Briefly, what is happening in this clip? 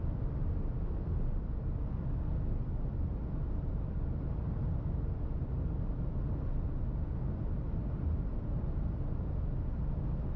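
Cab noise of a Mercedes Actros truck cruising at about 85 km/h: a steady low drone of engine and road noise, with a faint steady hum.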